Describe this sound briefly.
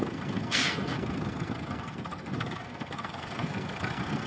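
Ford 1920 compact tractor's four-cylinder diesel engine running as the tractor is driven, with a few sharp clicks.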